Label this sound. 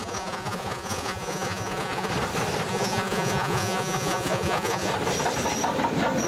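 steam train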